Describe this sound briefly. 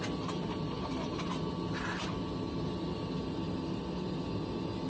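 Electric shop machine motor running steadily with a thin whine, and a few sharp metal clicks.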